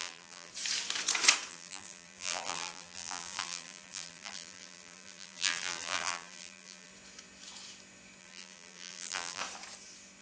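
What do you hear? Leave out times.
Pages of a glossy magazine being turned and handled.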